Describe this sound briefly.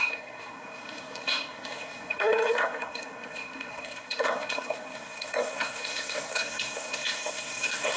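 Sliced onions, mini sausages and fish cakes sautéing in a frying pan over medium heat. A few sharp knocks and clinks come first as pieces land in the pan.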